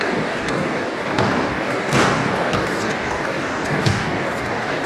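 Table tennis rally: the celluloid ball clicking sharply off bats and table, a string of single clicks roughly a second apart, the loudest about two seconds in, over a steady background hiss.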